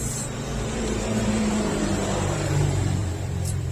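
A motor vehicle's engine drone with a low hum that swells through the middle and eases off near the end, as of a vehicle passing by.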